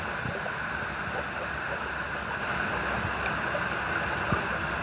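Steady, even rushing hiss of background noise, with a couple of faint light taps near the end as a perforated plastic bottle is handled.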